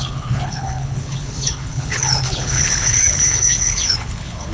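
Puppies whimpering with thin, high-pitched whines, the longest held for about two seconds near the middle, over a steady low hum.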